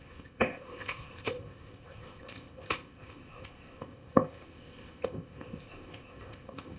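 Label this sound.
wooden spoon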